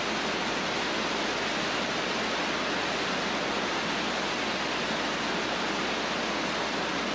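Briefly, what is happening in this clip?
Steady rain falling as a dense, even hiss, with no single drops standing out.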